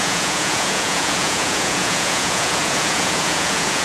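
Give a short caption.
Loud, steady rushing noise, even and unbroken throughout, like running water or a hiss.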